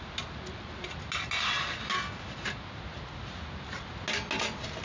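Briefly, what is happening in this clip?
Stainless-steel box grill being unfolded and set up: sheet-metal panels clinking and clanking in scattered knocks.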